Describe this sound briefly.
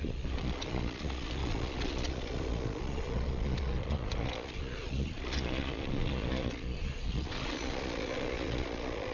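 Mountain bike descending a dirt trail at speed: wind buffets the microphone over the tyres rolling on packed dirt, with scattered knocks and rattles from the bike over bumps.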